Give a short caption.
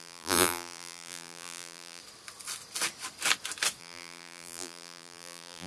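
Fresh leafy greens being cut by pulling bunches against an upturned sickle blade set in a wooden block: quick crisp cutting strokes in runs of several at a time.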